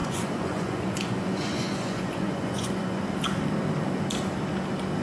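A person chewing a mouthful of soft cheesecake: faint, scattered mouth clicks about every second over a steady low hum.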